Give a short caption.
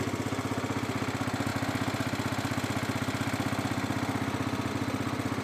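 Cub Cadet 107's Kohler K241 10 hp single-cylinder engine starting.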